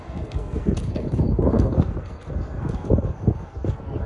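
Hoofbeats of a ridden horse moving around an arena: a rhythmic run of dull thuds on the soft surface.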